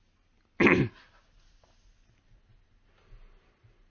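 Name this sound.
cough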